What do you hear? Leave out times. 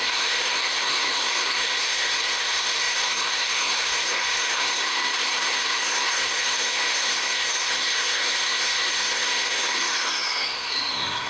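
Handheld electric drill spinning a homemade sanding attachment, sandpaper on a small wooden block on a bolt, against the inside of a charango's wooden body: a steady motor whine over the rasp of sanding.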